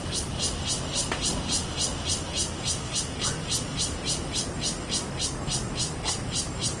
都蘭村, Donghe Township - Cicadas and Frogs
Cicadas sound, Frogs sound, Traffic Sound
Zoom H2n MS+ XY